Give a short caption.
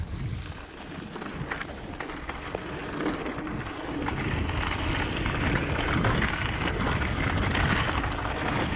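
Mountain bike rolling over a rough trail of loose sand, gravel and rock: steady tyre rumble with rattling clicks and knocks.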